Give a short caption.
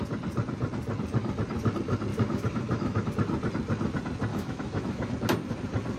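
Stone jaw crusher running, rocks rattling and cracking between the jaws in a continuous, rhythmic clatter.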